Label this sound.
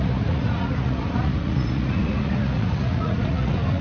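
street ambience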